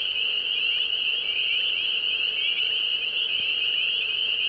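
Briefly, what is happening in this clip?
A loud chorus of spring peepers: many high-pitched peeps overlapping into one steady, unbroken wall of sound.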